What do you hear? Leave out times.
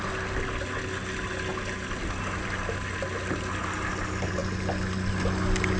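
Boat's electric trolling motor humming steadily.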